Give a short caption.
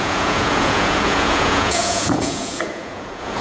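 Carton side-labeling machine running: a steady hiss-like machine noise.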